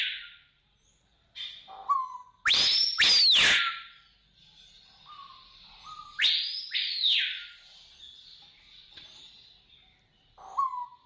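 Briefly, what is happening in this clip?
Rose-collared piha singing.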